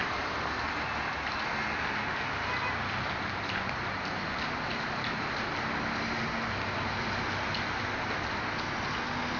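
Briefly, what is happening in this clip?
Large fire burning.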